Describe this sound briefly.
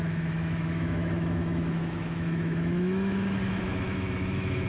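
Snowmobile engine running at a steady cruising speed, heard from on board the sled.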